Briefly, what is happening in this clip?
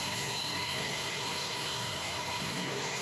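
Corded orbital jigsaw cutting through a wooden countertop, its motor running steadily under load.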